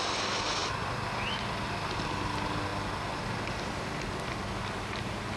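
Water from a garden hose nozzle spraying into a plastic dog bowl, a steady hiss that cuts off suddenly after about a second and a half as the hose is shut off. Then a puppy laps water from the bowl, heard as faint scattered ticks.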